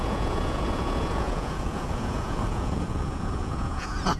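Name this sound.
motorcycle wind noise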